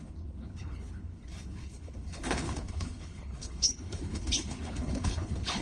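Domestic pigeons flapping their wings in several short bursts.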